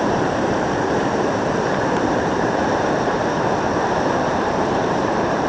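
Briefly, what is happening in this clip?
Steady rush of whitewater in a river rapid, pouring over a low ledge close by.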